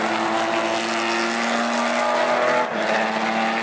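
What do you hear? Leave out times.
Several GT race car engines running at once, revving with pitches that rise and fall as the cars accelerate and pass.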